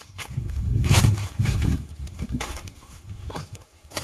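Footsteps crunching through dry fallen leaves and twigs on a forest trail, irregular steps throughout, with a low rumble, loudest about a second in.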